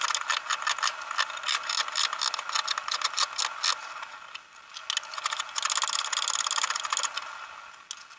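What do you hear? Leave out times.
Hook knife shaving the inside of a green birch cup, heard as bursts of quick scraping, clicking cuts.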